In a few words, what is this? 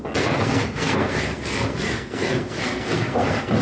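table wiping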